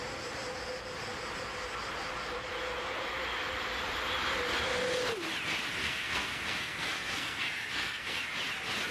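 High-speed electric train passing at speed: a steady whine that drops sharply in pitch as the front goes by about five and a half seconds in, where it is loudest, then a quick rhythmic clatter of wheels over the rails as the cars pass.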